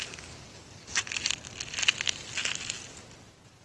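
A few faint, short crunching scrapes of footsteps on dry, gritty dirt, spread over the first three seconds.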